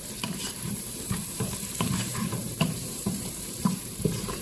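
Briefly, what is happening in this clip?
Sliced onions sizzling and frying in hot oil in the pot of a Noxxa electric cooker, stirred with a wooden spatula that scrapes and taps against the pot now and then.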